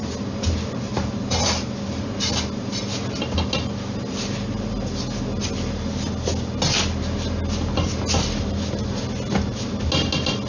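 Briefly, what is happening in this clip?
Hand pressing and rubbing raw chicken in dry seasoned flour in a stainless-steel bowl: faint soft rustling with a few light scrapes scattered through, over a low steady hum.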